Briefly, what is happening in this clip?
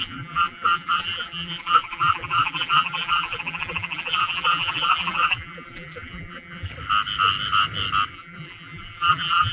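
Frogs calling.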